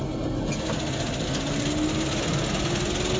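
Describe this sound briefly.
Combine harvester running while cutting crop, heard from inside the cab: a loud, steady engine and machinery din with a faint steady hum.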